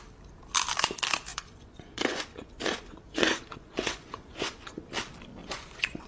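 Crisp crunching like chewing: a string of sharp crunches at uneven intervals, about two a second.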